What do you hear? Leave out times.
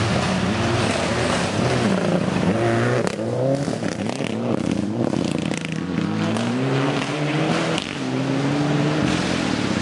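Rally cars at full throttle on gravel stages, engines repeatedly revving up and dropping back through gear changes, with loose gravel and dirt noise under the tyres.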